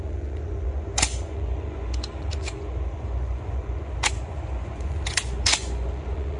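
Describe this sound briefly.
12-gauge Huglu GX812S shotgun being loaded by hand.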